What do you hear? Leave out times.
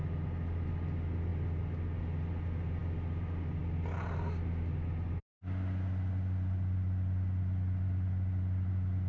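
John Deere tractor engine running steadily, heard from inside the cab.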